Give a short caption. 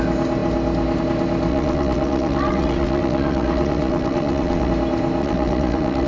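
Oven running: a steady mechanical hum made of several constant tones over a low rumble.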